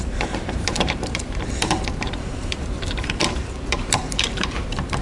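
Phillips screwdriver turning out the screw of a deadbolt thumb turn: irregular small metallic clicks and ticks as the bit works in the screw head and the hand regrips the handle, one sharper click about three and a half seconds in.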